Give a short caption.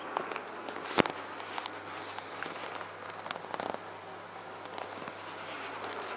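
Steady buzzing hum of a machine running, with scattered clicks and knocks over it.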